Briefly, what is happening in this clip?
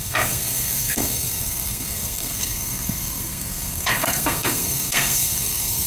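Marinated beef short ribs sizzling as they are laid one by one onto a hot gas grill's grate.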